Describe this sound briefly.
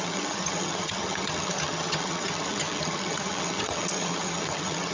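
Blue gel slime, made from gel glue and liquid starch, squeezed and stretched by hand, giving irregular sharp clicks and pops from trapped air.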